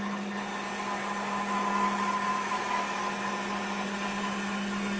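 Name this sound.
bandsaw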